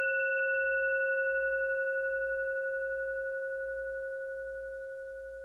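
The faint tail of a single struck bell-like chime ringing out, a few steady tones fading slowly with a slight wavering, the outro sting.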